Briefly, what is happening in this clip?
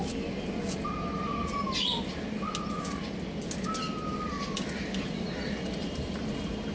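Young roosters calling.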